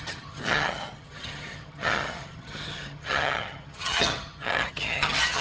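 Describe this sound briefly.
Hand hacksaw cutting through a steel exhaust pipe.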